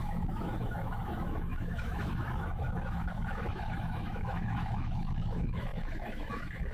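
Loud, steady low hum with a rumbling noise beneath it, unchanging throughout.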